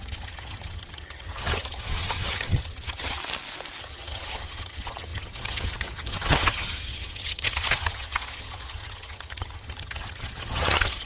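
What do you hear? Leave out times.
Clear plastic packaging crinkling as a sealed dry sponge is squeezed and turned in the hands, in irregular rustling, crackling bursts.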